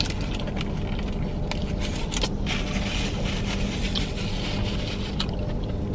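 Steady low hum of a car's idling engine heard from inside the cabin, with a few faint clicks.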